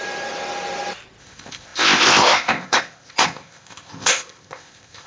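Metal parts being handled on a steel shop bench: a steady hum stops abruptly, then a short loud burst of noise about one and a half seconds in, followed by four sharp metal clanks and taps.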